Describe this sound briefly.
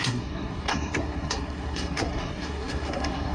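A key being put into and turned in the combination lock of a steel almirah: a handful of sharp, irregular metallic clicks over a steady low hum.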